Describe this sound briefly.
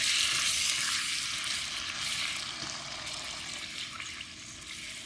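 Sizzling in a hot wok as a broth sauce is poured over stir-fried sea cucumber and mushrooms.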